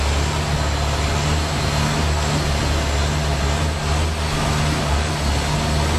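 Tour boat's engine running steadily while under way on a canal, a continuous low drone over a constant rush of noise.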